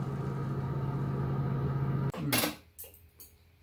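Steady electric hum of an induction cooktop heating a frying pan, which cuts off abruptly about two seconds in. A short, loud rush of noise follows, then a few light clicks of utensils on dishes.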